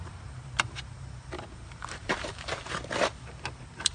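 Plastic door trim panel being pressed onto a truck door: a scattering of sharp clicks and knocks as the panel and its clips are pushed into place, over a steady low hum.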